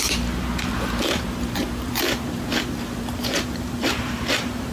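A person biting into celery topped with chicken salad: one loud crunch right at the start, then steady, close-up crunchy chewing, a little under two chews a second.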